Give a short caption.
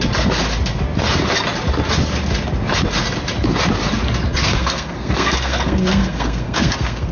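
Repeated irregular thuds of someone jumping on a trampoline, with loose plastic bottles and containers knocking against the mat as they bounce.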